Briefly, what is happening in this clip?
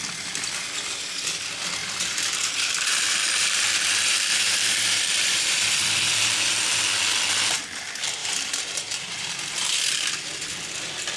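Battery-powered Fisher-Price TrackMaster toy trains running on plastic track: a steady whir and rattle of the small geared motors and wheels.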